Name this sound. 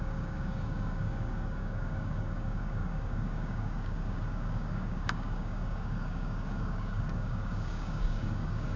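car engine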